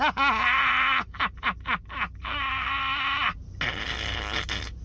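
A voice making wordless sounds in several short runs, its pitch bending up and down.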